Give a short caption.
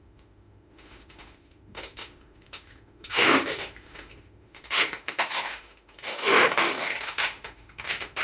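Clear sticky tape being pulled off its roll in a series of rasping, ripping pulls as it is wound round the fingers.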